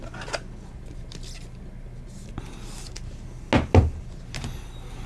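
Topps Chrome trading cards being handled and sorted, with faint rustling and then two sharp clacks in quick succession about three and a half seconds in as a stack of cards is set down on the table.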